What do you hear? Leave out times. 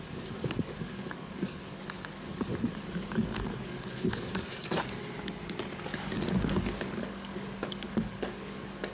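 Irregular knocks and taps of footsteps climbing the steps of a steel fire tower, over a steady low hum.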